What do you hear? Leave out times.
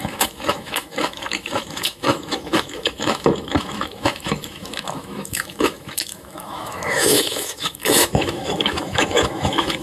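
Close-miked eating: a person biting, crunching and chewing food, with many short, crisp bite and chew sounds following one after another.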